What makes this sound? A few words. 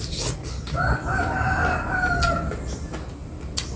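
rooster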